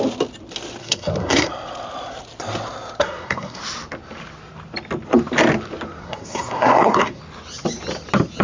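A string of knocks, clicks and clunks with a few short sliding or rustling noises: a camper's door and latches being worked as someone climbs out of it.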